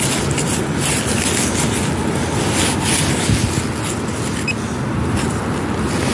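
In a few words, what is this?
pinpointer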